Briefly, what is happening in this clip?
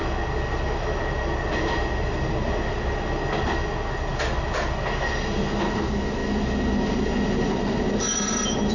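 Diesel railcar running on the line, heard from inside the cab: steady running noise with wheels clicking over rail joints and points as it comes into the station.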